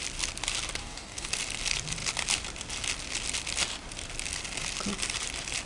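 Crepe paper rustling and crinkling in irregular little crackles as hands wrap and squeeze the petals of a paper rose tight around its wire stem.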